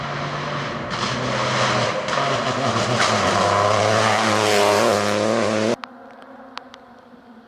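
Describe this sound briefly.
Opel Corsa rally car's engine revving hard at full throttle, with several gear changes and the pitch climbing as it passes.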